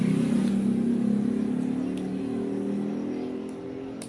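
A motor vehicle's engine running with a steady hum that fades near the end. A few light clicks come from a soft silicone phone case being pressed onto a phone.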